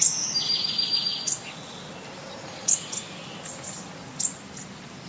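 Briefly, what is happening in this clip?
Looped birdsong track.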